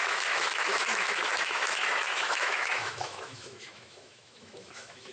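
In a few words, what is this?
applause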